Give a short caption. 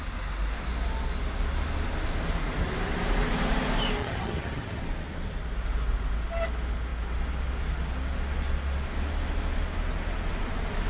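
Steady low engine and tyre rumble heard inside a car's cabin on a wet road.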